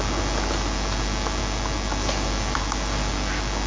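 A few faint computer-keyboard key clicks over a steady low hum.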